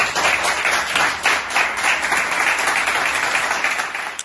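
A small seated audience applauding, many hands clapping at once. The applause cuts off abruptly near the end.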